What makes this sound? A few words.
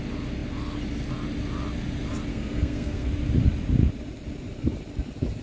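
car engine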